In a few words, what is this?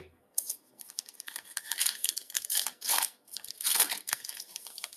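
card pack wrapper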